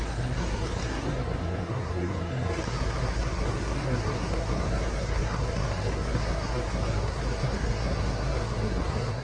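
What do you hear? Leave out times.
Foden recovery truck's diesel engine running steadily, driving its crane as it lifts a tank engine pack.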